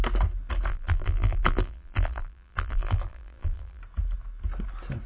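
Typing on a computer keyboard: a quick, irregular run of keystrokes with a brief pause about two and a half seconds in.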